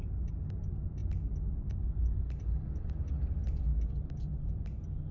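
Car cabin while driving: a steady low rumble of engine and road noise, with scattered light ticks throughout.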